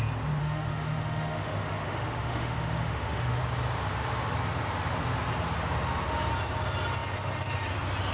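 Tosa Kuroshio Railway 9640-series diesel railcar creeping into the platform, its engine giving a steady low rumble. A thin high brake squeal sets in about halfway through and grows strongest near the end as it slows to stop.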